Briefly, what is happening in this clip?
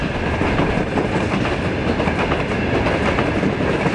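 Freight train of open wagons rolling past at speed, wheels clattering over the rail joints, with a steady high-pitched squeal from brake shoes held on the wheels, hard enough that the shoes are burning.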